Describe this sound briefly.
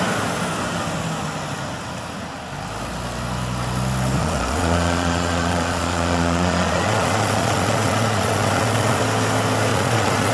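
Deutz-Fahr Agrotron tractor diesel engines working under load with slurry tankers in mud, the revs stepping up and down several times.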